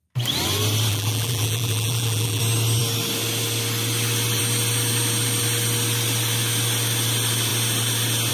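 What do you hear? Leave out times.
Eureka Lightspeed 4700 upright vacuum cleaner running steadily.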